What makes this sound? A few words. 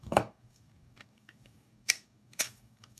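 plastic toy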